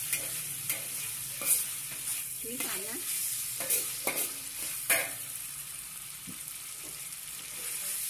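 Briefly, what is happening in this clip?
Diced pork sizzling in hot oil in a wok while a metal spoon stirs it, with frequent scrapes and clinks of the spoon against the pan.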